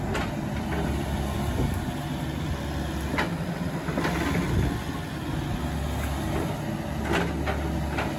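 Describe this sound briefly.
Volvo ECR88D 8.8-tonne excavator's diesel engine running under load as the machine works its hydraulics and moves about on concrete. A low drone swells and drops in stretches, and many sharp clanks and knocks come through it.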